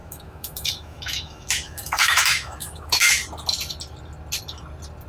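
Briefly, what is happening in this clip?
Metal snap hooks of adjustable ratchet hangers clinking and rattling against aluminium LED grow-light bars as they are handled and clipped on. The sound comes as scattered short clinks.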